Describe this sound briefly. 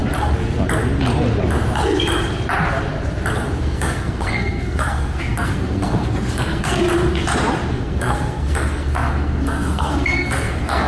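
Table tennis rallies: the ball clicking off the paddles and the table in quick repeated strikes.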